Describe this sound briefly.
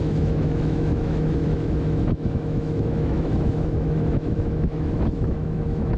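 Fishing boat's motor running at a steady drone while underway, with wind rushing over the microphone.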